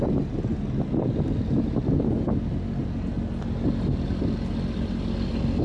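Large river passenger ship's diesel engine running with a steady low hum, while wind buffets the microphone in irregular gusts.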